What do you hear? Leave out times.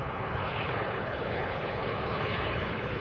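Boeing 737-800 airliner's CFM56-7B turbofans on landing approach, a steady roar that grows louder as the jet nears.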